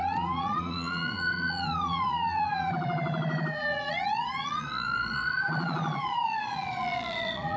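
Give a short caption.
Ambulance sirens.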